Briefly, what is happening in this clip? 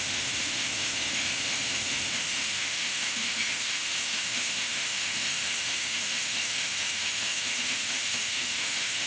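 Rotary bottle-cap slitting and folding machine running.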